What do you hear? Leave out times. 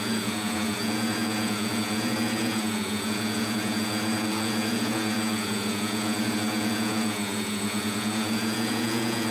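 Tricopter's electric motors and propellers whining, heard from a phone mounted on the craft, the pitch rising and falling several times as the throttle changes.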